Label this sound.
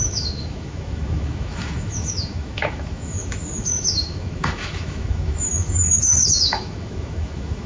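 bird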